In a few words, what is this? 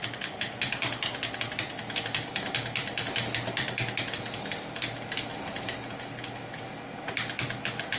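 computer keyboard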